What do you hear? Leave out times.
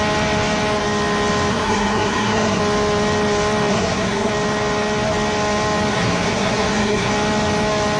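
A car engine at high revs at speed, holding one steady pitch for the first two-thirds.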